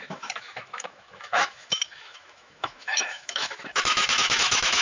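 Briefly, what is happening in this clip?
Hammer striking a steel punch against a U-joint trunnion clamped in a vise.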